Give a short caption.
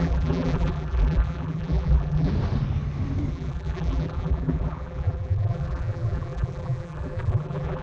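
Snowmobile engine running steadily under way, its pitch shifting slightly up and down as the sled cruises.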